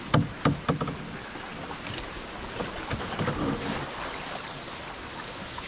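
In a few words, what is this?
kayak paddling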